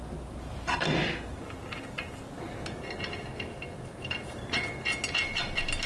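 Stainless steel propeller and its hub hardware being fitted by hand onto an Evinrude outboard's propshaft: one louder knock about half a second in, then a run of small metallic clinks and taps as the parts slide and seat on the shaft.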